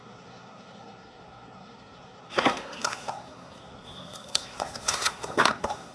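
Pen scratching on a paper pad in short quick strokes, about a second and a half of them near the end, after a brief rustle of the pad being handled a little before the middle.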